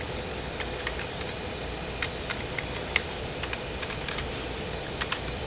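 Sparse, irregular computer keyboard and mouse clicks, a dozen or so scattered taps, over a steady background hum.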